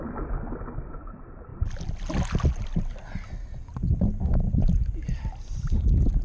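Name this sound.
water splashing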